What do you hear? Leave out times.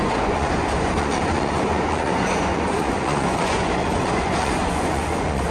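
New York City subway train rolling along the platform: a steady rumble and clatter of steel wheels on the rails, easing off slightly.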